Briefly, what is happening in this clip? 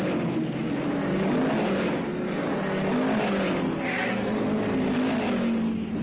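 Racing saloon car engines running hard as several cars pass one after another, the overlapping engine notes rising and falling in pitch as they take a corner.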